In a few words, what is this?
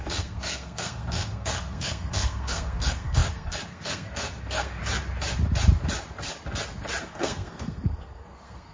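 ratchet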